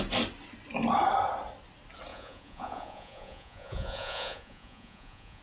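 A person blowing his nose into a tissue: a sharp snort right at the start and a second one about a second in, followed by a few faint breaths.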